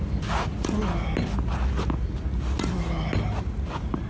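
Tennis ball hit against a practice wall: sharp pops of the racket striking the ball and the ball hitting the wall, in two pairs about half a second apart, each pair roughly two seconds after the last, with fainter ticks of the ball bouncing between.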